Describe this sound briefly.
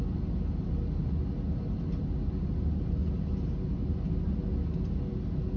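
Airbus A320-232's two IAE V2500 turbofans running at idle while the jet taxis, heard inside the cabin as a steady low rumble with a faint even hum on top.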